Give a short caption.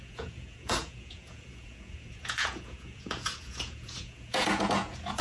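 Small plastic stamping-tool parts and an ink pad handled on a stamping platform: scattered light clicks and taps.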